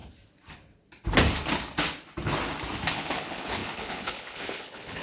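Plastic-wrapped food packages rustling and crinkling as they are handled and shifted on pantry shelves, starting about a second in.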